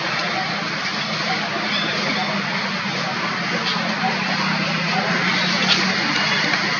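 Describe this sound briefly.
Steady outdoor background noise with indistinct voices.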